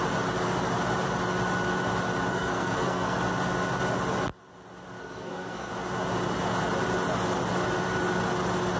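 An engine running steadily, with a low hum under a wash of noise. The sound drops out suddenly a little under halfway through and swells back over a couple of seconds, then cuts out for an instant near the end.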